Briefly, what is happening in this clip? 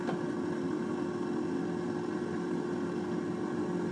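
Proscenic T21 air fryer running, its fan making a steady hum with a constant tone.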